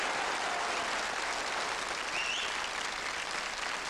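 Hall audience applauding steadily, easing off slightly as it goes.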